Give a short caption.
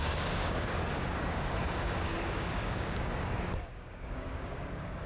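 Fireworks display ambience: a steady rumble and hiss from the show.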